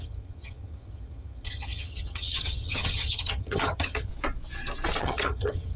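A folded paper instruction sheet being pulled out and opened up: faint, irregular paper rustling and crackling that starts about a second in, with the loudest crackles near the middle and again about four and a half seconds in.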